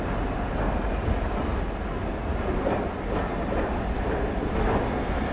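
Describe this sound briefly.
LMS Jubilee Class three-cylinder 4-6-0 steam locomotive 45699 'Galatea' and its train of coaches running past along the platform: a steady rumble of wheels on the rails.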